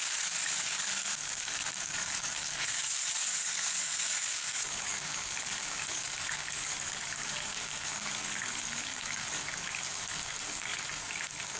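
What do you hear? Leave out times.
Fish slices shallow-frying in hot oil in a non-stick pan.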